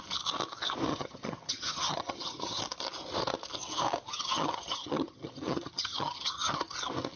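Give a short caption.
Freezer frost being bitten and chewed, a dense crackling crunch that runs on without a break, mixed with a gloved hand scraping through a tray of loose frost.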